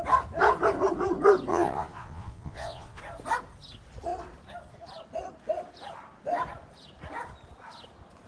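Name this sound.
dog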